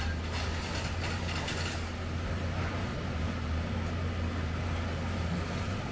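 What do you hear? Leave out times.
Heavy demolition excavator's diesel engine running steadily under load, with a constant low hum.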